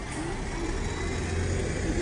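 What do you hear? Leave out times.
Double-decker bus engine running close by, slow in traffic: a steady low hum with a faint high whine over it.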